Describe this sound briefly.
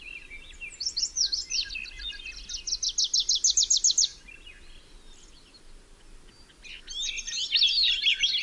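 Several songbirds singing.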